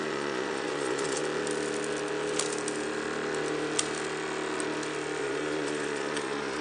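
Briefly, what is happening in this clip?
Shark cordless sweeper running in carpet mode: a steady motor and brushroll hum as it is pushed over carpet, with scattered sharp ticks as paper bits, screws and grit are swept up.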